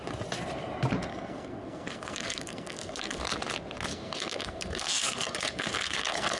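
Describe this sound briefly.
Baseball trading cards handled and flipped through by hand, with scattered sharp flicks of card stock.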